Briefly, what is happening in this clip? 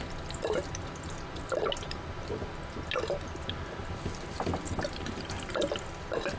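Diesel poured from a jerry can into the clear bowl of a Racor fuel filter, topping it up.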